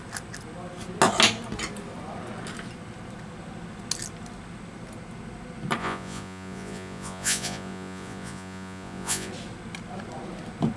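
Small, irregular metallic clicks and taps as a precision screwdriver and tweezers work the tiny screws and a metal bracket inside a smartphone. The loudest single click comes about one and a half seconds in.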